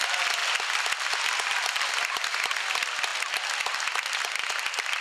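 Audience applauding: many hands clapping together in a dense, steady patter that thins slightly near the end.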